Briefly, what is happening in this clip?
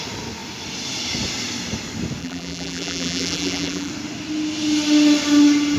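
Electric locomotive and its double-deck passenger coaches passing close by at speed.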